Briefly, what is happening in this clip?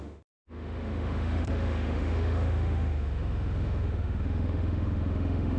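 Four-wheeler (ATV) engine running steadily, heard from on board.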